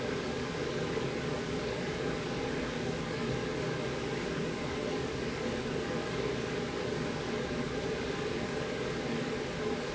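Steady mechanical hum with an even hiss, holding level and unchanging throughout.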